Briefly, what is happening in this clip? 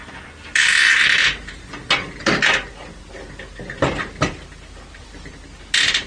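Plastic zip ties ratcheting as they are pulled tight, in several short pulls, between light clicks and knocks of a wire grid panel against the cabinet frame.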